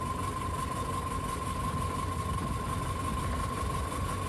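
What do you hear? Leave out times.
Kirovets K-700A tractor's V8 turbo diesel running at idle, freshly started after six years standing, with a steady low rumble.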